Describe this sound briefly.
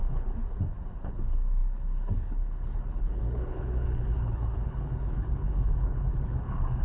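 Car cabin noise while driving slowly: a steady low rumble of engine and road heard from inside the car.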